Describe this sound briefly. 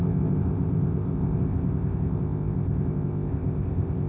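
Steady in-flight cabin noise of an Embraer E190 jet airliner with GE CF34 turbofans: a dense, even rush of airflow and engine with a low steady hum and a faint high whine.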